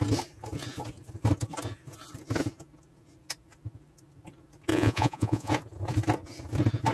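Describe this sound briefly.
Small diagonal cutters snipping and tearing the plastic outer jacket of a heavy 14 AWG power cord, played back at triple speed: a fast run of clicks and crunches.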